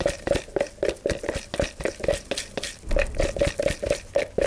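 A mixing stick stirring epoxy thickened with colloidal silica in a clear plastic mixing pot. It makes quick, repeated scraping taps against the pot's sides, about four or five a second.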